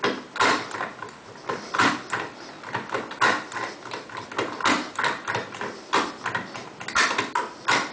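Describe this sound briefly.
Metal picking tools clicking and clinking inside an Auno 6+6 lever lock as they are worked in the keyhole.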